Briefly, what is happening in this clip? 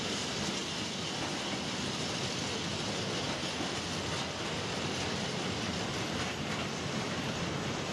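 Container freight train wagons rolling past on steel wheels: a steady, continuous rumble of wheels running over the rails that holds throughout as wagon after wagon goes by.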